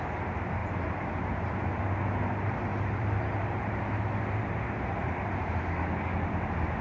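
Steady outdoor background rumble: a low hum under an even hiss, with no goose calls.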